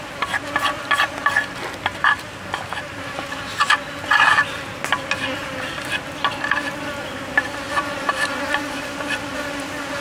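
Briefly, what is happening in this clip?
Steady buzzing of insects.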